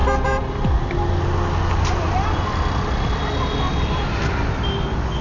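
Busy city road traffic: a steady rumble of passing motor vehicles with horns honking and people's voices around.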